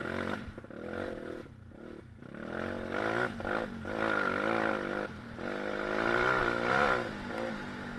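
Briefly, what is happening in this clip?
Stomp KZR 140cc four-stroke pit bike engine being ridden off-road, heard from an onboard camera.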